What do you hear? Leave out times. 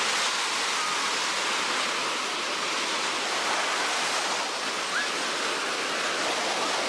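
Ocean surf breaking and washing up the beach, a steady loud hiss, with a few brief gull calls scattered through it.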